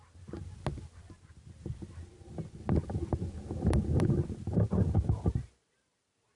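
Handling noise on the camera's own microphone: a run of knocks and rubbing over a low rumble, growing louder, then cutting off into dead silence about two-thirds of the way through.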